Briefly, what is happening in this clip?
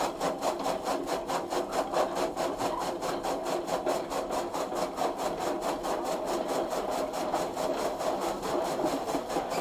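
Electric chaff cutter running, its blades chopping green fodder grass as it is fed through the chute, in a fast, even chopping rhythm.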